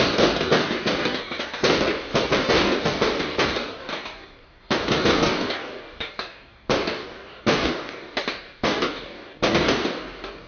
Fireworks and firecrackers, Traffic sound, Baishatun Matsu Pilgrimage Procession
Huwei Township, Yunlin County, Taiwan